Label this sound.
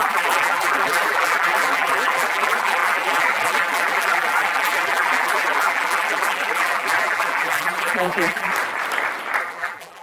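audience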